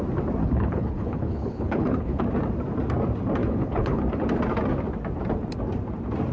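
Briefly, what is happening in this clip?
Steady rushing ride noise from an e-bike rolling along a trail.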